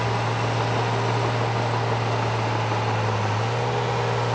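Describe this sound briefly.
Heavy diesel earthmoving machinery running steadily, a constant low engine drone.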